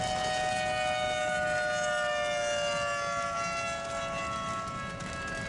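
Outdoor civil-defense warning siren sounding during a tornado: a loud, steady two-tone wail that slowly falls in pitch. The low rumble of a car driving runs underneath.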